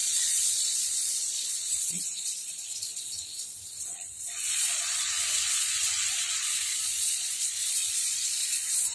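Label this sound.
frying oil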